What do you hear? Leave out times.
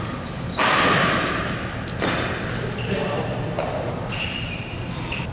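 Badminton rackets hitting a shuttlecock during a doubles rally.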